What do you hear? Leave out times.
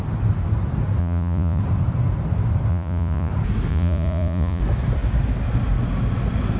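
Cars accelerating hard at full throttle, heard from inside the cabins: engine drone under loud wind and road noise, the engine tone rising slowly in pitch. The sound changes abruptly several times as the footage cuts between the Nissan Maxima's and the Mercury Montego's interiors.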